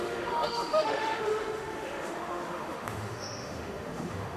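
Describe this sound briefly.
A basketball bouncing on a hardwood gym floor, with knocks scattered through, under the voices of players, coaches and spectators in a large, echoing gym.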